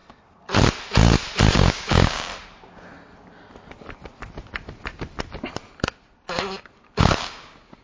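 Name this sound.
impact gun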